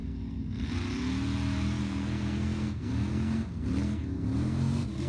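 A mud drag vehicle's engine revving hard as it runs through the mud pit. It pulls harder about half a second in, and its pitch climbs and drops several times.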